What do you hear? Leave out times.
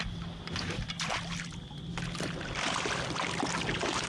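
Water splashing at the lake surface as fish break it.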